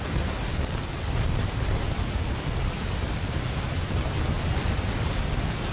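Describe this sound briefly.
Steady rushing noise with a heavy, uneven low rumble; no elephant calls or splashes stand out.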